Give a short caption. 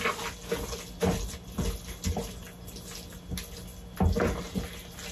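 Wooden spoon stirring shredded pork in barbecue sauce in an electric pressure cooker's pot: faint, irregular stirring strokes.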